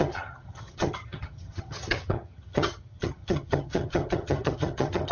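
Chinese cleaver slicing a carrot on a wooden cutting board, the blade knocking the board with each cut. There are a few separate chops at first, then a fast, even run of about six chops a second from about two and a half seconds in until shortly before the end.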